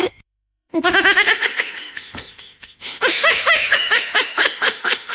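Human laughter: a run of quick, rhythmic ha-ha bursts starting about half a second in and growing louder from about halfway.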